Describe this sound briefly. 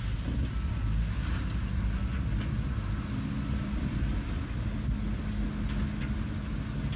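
Diesel dump truck engines running as the trucks tip their raised beds to unload dirt.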